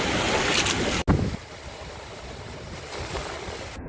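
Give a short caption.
Small waves breaking and washing up the beach: a steady rush of surf that swells louder now and then.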